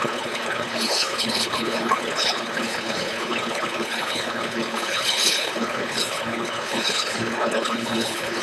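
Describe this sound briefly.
Wood lathe running with a steady hum while a hand-held turning chisel cuts into a spinning gamari-wood stair post, the scraping of the cut swelling in short bursts several times.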